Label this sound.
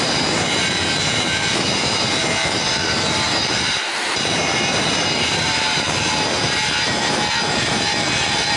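angle grinder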